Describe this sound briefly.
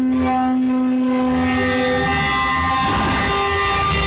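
Trucks' air horns blowing long held notes.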